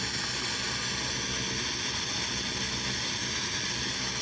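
Steady FM static hiss from a DeWalt jobsite radio's speaker, tuned to 87.50 MHz with no station coming in, which the owner puts down to being too far off the beaten track for FM reception.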